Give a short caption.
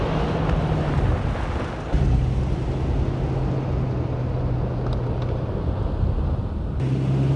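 Toyota Fortuner SUV driving off-road over gravel and sand, its engine humming at a steady pitch that steps up and down as it works.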